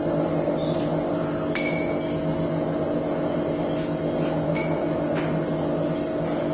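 Steady low hum with a faint metallic ping about one and a half seconds in and a few lighter ticks, metal clinking against metal.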